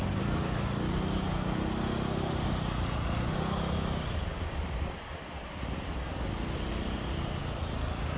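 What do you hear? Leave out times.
Road traffic on a snowy city street.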